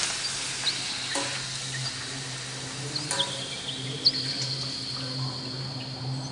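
Hot oil sizzling in a cast-iron skillet as a puri deep-fries, with a few sharp clicks of metal tongs against the pan as it is turned and lifted.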